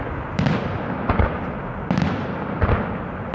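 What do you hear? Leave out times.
Daylight fireworks display: aerial shells bursting overhead in rapid volleys of sharp bangs and crackles.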